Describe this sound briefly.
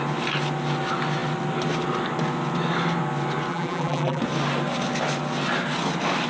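Soft rubbing and scraping over glue-wet canvas on a wooden camper wall as it is smoothed down, with a few small ticks, over a steady low hum.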